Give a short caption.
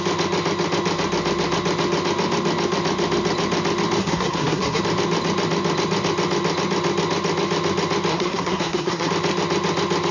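CNY E900 computerized embroidery machine stitching a design: a fast, even needle rhythm over a steady motor hum.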